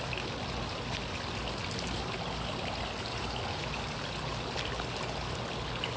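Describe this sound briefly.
Steady, even rushing noise with a few faint clicks.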